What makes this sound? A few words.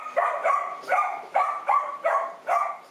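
dog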